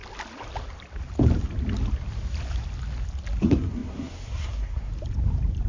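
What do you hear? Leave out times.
A canoe being paddled.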